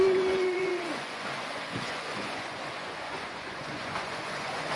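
Log flume boat riding along the water channel, with a steady rush of flowing water and wind on the microphone. About a second in, a held steady tone lasts about a second.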